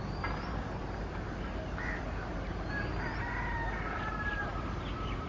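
A rooster crowing in one long drawn-out call from about halfway through, with a few short bird chirps, over a low steady rumble from the distant approaching diesel locomotive.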